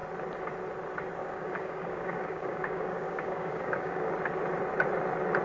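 Tractor-driven water pumping machinery running: a steady buzzing hum with a regular click about twice a second, slowly growing louder.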